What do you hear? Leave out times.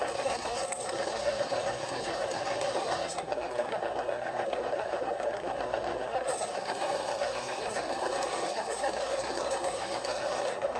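A few scattered clicks and knocks.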